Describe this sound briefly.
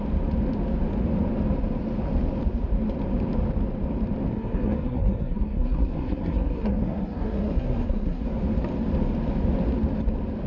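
Wind rushing over a racing cyclist's camera microphone at speed: a steady, heavy rush with a faint steady hum underneath.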